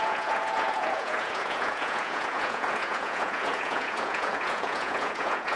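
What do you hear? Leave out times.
Group of people applauding: a dense, steady clatter of many hands clapping.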